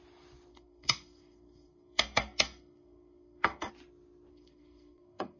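Eggs being cracked against the rim of a bowl: a few sharp knocks in short groups of two or three, over a steady low hum.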